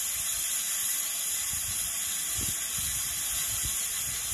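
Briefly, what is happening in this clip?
Steam locomotive letting off steam.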